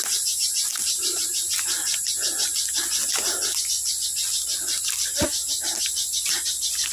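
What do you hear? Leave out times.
Steady high-pitched drone of a forest insect chorus, with irregular light crunches of footsteps on dry leaf litter throughout.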